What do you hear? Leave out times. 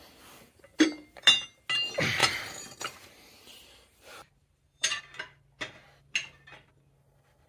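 Steel wrenches clinking and clanking against the crankshaft pulley and engine casing as a box-end wrench, braced by a pipe wrench on the pulley, is levered to break the crankshaft nut loose. The clanks are scattered and irregular.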